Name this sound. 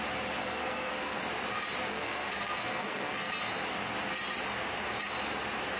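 weight plates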